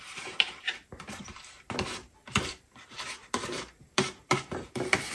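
Metal spoon scraping and tapping inside a plastic ready-meal tray as sauce and chicken are spooned out onto a plate, heard as a run of short, irregular scrapes and clicks.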